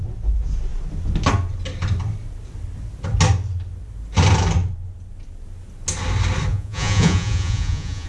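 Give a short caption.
Cordless drill/driver backing screws out of a black plastic speaker cabinet.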